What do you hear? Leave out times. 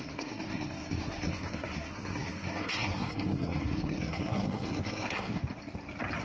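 Komatsu crawler excavators' diesel engines running steadily, with scattered clanks and knocks of a steel bucket against rock and rubble.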